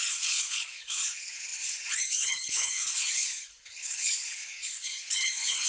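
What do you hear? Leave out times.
Whiteface cockatiel chick begging, giving high raspy cries.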